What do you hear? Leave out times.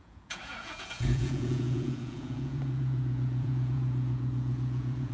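2000 Ford Mustang GT's 4.6-litre V8 heard from behind the car through a cat-back exhaust with new 2.5-inch Thrush welded mufflers.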